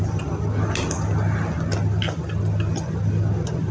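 A few scattered faint clicks and taps of hard plastic parts as a shotgun microphone is handled and fitted onto its mount on a handheld video rig, over a steady low hum.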